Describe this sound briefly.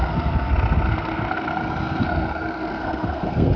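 Diesel train engine running steadily with a low rumble, mixed with wind buffeting the microphone.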